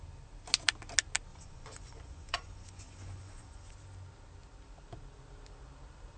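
Four quick sharp clicks within about a second, then one more, from a hand working the buttons and fold-out screen of a car's in-dash DVD head unit, over a low steady hum.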